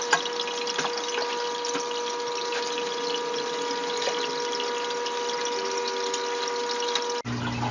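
Fast-forwarded room sound from a running reef aquarium: a steady water trickle, with the pump's hum sped up into a higher steady tone. Scattered light clicks and knocks come from handling the LED light fixture.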